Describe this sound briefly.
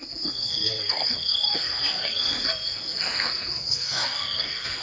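Insects chirring in a steady, high-pitched drone, with scattered faint clicks and rustles beneath.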